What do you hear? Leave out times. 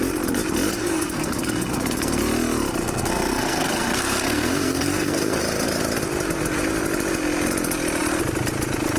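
Dirt bike engine running as the bike is ridden along a trail, heard close up from the bike, its pitch rising and falling with the throttle.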